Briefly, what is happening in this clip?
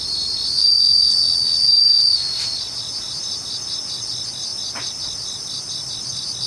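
Crickets chirping.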